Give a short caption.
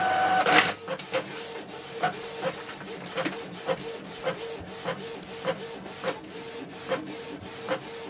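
Canon PIXMA MG2540S inkjet printer printing a test page.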